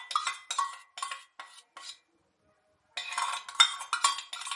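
Metal spoon scraping and clinking against a stainless steel bowl while scooping thick cream out of it, in quick strokes with a short pause near the middle, then a denser run of scraping.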